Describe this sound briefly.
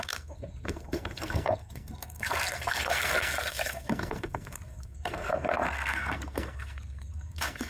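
Hand tools scraping and scrubbing the plastic pulsator and tub ring of a washing machine: scattered sharp taps and clicks, with stretches of rough brushing strokes.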